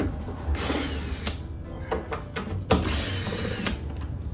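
Power drill-driver running in two bursts of about a second each, backing out the 10 mm hex-flange screws that hold a headlight assembly to the body.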